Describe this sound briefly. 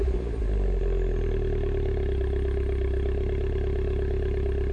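Mini Cooper S (R56) 1.6-litre turbocharged four-cylinder engine running through a Remus aftermarket exhaust, idling steadily just after a cold start.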